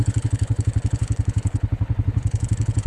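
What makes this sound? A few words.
ATV engine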